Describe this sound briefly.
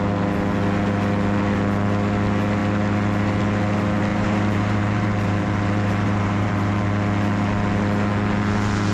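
The engine and propeller of a small open propeller aircraft running steadily in flight, holding an even pitch throughout.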